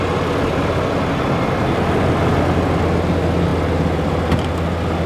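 2019 Ram 2500's 6.7-litre Cummins turbo diesel idling steadily just after start-up.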